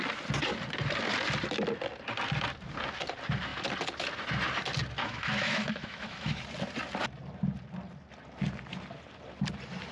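Live crabs being rummaged through and handled in a plastic bucket: a dense clatter of shells scraping and crackling against the plastic. It stops about seven and a half seconds in, leaving a few soft knocks.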